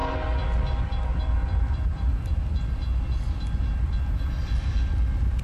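Multi-tone air horn of an approaching CSX AC6000CW diesel locomotive, its chord ending about half a second in. A loud, steady low rumble follows.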